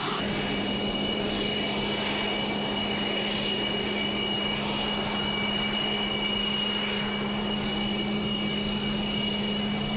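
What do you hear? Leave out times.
Lockheed Martin F-22 Raptor's twin Pratt & Whitney F119 turbofan engines running at taxi power: a steady jet whine of several high tones over a hiss.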